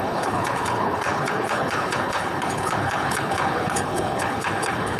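Two metal spatula blades chopping cookie pieces on the frozen steel plate of a rolled-ice-cream machine: a quick run of sharp metal taps, about four a second, over steady background noise.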